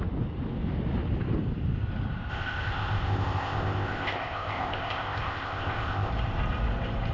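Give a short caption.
Snowplow pickup truck driving over a snow-covered road: its engine runs steadily under a low rumble, with wind buffeting the hood-mounted microphone.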